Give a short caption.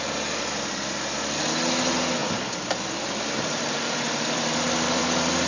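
Jeep Cherokee XJ's engine running at low revs while crawling over rocks, its pitch rising and falling with the throttle.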